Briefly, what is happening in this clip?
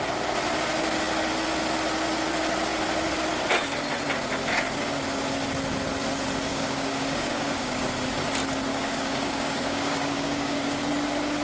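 Narrow-aisle forklift truck's engine running steadily, its pitch stepping up and down as the mast lifts.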